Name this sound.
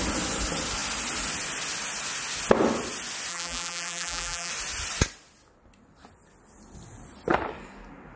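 tire inflator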